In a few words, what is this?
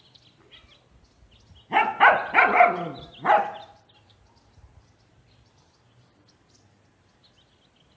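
dog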